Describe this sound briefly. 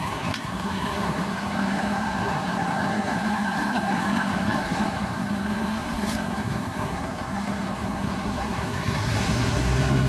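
A motor vehicle engine idling steadily.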